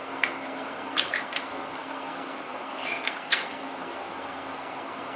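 A metal spoon clinks lightly against a glass mixing bowl a few times, in small clusters, as filling is scooped into hollow puris. A steady low hum runs underneath.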